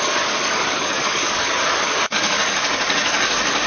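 Mini oil refinery machinery running with a steady, even mechanical noise, cutting out for an instant about two seconds in.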